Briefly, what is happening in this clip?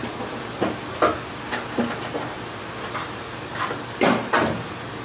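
A 5C collet block and other shop tooling being fetched and handled: scattered light knocks and clunks.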